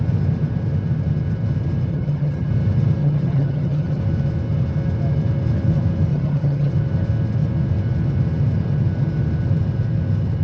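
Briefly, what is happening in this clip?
Cabin noise inside a Boeing 737 jet airliner climbing after takeoff: the jet engines and rushing air make a steady, loud low rumble, with a few faint steady hum tones over it.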